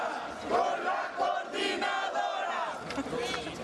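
A crowd of protesters shouting together, many voices at once and without a break.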